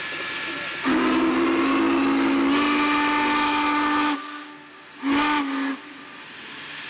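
Union Pacific 3985 Challenger steam locomotive's whistle sounding a low chord: one long blast of about three seconds starting about a second in, then a short blast about a second after it. A steady hiss runs underneath.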